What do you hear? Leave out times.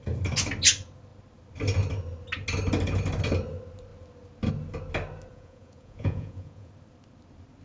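A pair of budgerigars chirping and chattering in short, irregular spells, mixed with many sharp clicks and taps.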